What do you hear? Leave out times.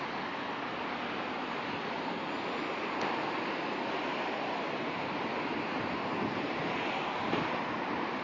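Steady rushing wind noise.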